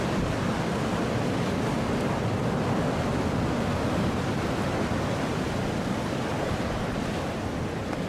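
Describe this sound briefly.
Heavy ocean surf breaking over shallow rock ledges and washing through the rocks, a steady rush of white water as a set comes in, with wind buffeting the microphone.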